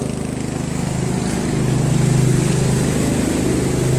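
Craftsman 13.5 hp riding mower's engine running steadily with a fast, even pulse, getting a little louder about two seconds in.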